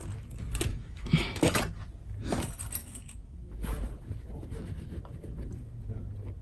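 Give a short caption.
Printed fabric rustling and crinkling in short bursts as it is handled and pinned by hand.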